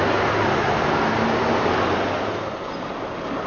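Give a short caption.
City street traffic: buses and cars running past.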